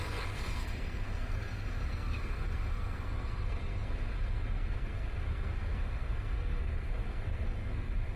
The Seagull on The Bund, Shanghai - Strange noise
Strange noise, Binaural recording, Zoom H6+ Soundman OKM II
Shanghai, China